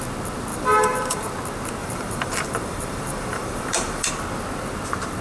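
A short vehicle horn toot about half a second in, over steady background noise. A few seconds later come two sharp clicks in quick succession, the loudest sounds.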